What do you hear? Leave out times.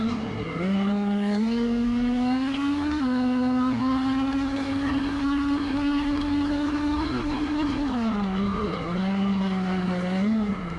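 Nitro RC truck's small two-stroke glow engine, heard close from an onboard camera, running at high revs in several long held pulls.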